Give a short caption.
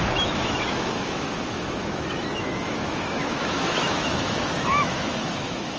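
A steady rush of water that fades out slowly, with a few faint high chirps over it.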